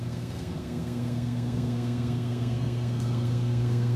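A steady low electrical hum at one fixed pitch, growing gradually louder.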